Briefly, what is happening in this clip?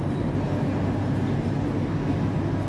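Steady low hum of a busy indoor food court, with a few light clicks of utensils against a bowl.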